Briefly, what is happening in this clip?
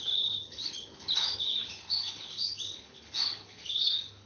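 A roomful of canaries let loose from their cages, calling in short, sharp chirps again and again with wings fluttering in between.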